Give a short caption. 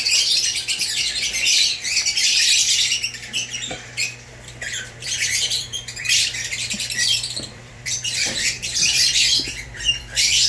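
A flock of lovebirds chattering and screeching in an aviary, a dense run of high-pitched squawks in quick bursts with brief lulls, over a steady low hum.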